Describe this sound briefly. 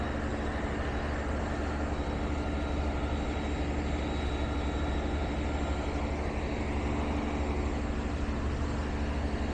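Heavy diesel engine of a tugboat pushing a ferry barge, running steadily: a low, even drone with a constant hum.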